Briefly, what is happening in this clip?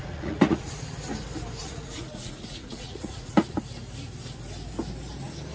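Hands rubbing and handling a plastic car tail light lens on a concrete floor.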